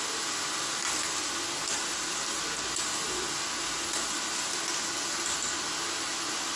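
Perforated metal ladle stirring soup in a metal pan, clicking sharply against the pan about once a second, over a steady hiss.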